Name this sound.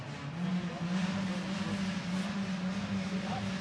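car engine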